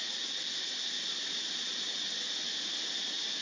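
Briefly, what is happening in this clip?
Steady high-pitched insect chorus, one unbroken drone.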